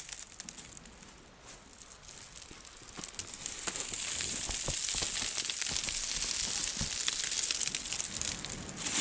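Wellington boots crunching and clattering on loose slate shingle as a child walks down a pebble bank, a dense run of small stone clicks over a steady hiss, louder from about four seconds in.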